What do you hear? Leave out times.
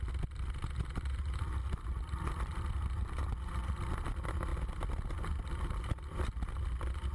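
Steady low rumble of wind and vibration on an action camera moving fast down a rough dirt forest trail, with frequent short knocks and rattles from the bumps.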